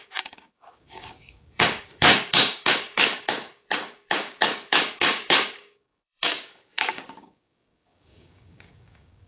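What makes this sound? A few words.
hammer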